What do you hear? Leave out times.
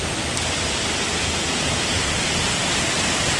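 Fast river water rushing over rocks and a small cascade, a steady dense wash.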